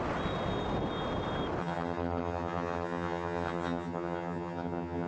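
Wind buffeting the microphone: a steady, loud rumbling roar. A faint high steady tone sounds for just over a second, about half a second in.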